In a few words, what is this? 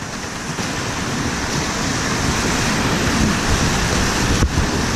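river rapids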